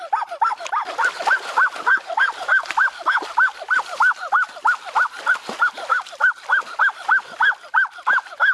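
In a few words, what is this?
animal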